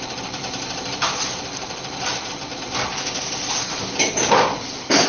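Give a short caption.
Steady bubbling of a pot of boiling pasta water under the rustle of a cardboard pasta box being opened and handled.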